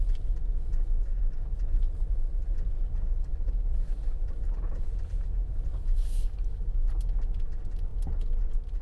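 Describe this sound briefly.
Car driving along, a steady low rumble of engine and tyres with a few brief clatters.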